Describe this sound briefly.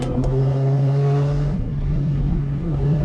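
Toyota GT86's flat-four engine heard from inside the cabin on track, revving up hard under acceleration and dropping in pitch several times with gear changes and lifts for corners.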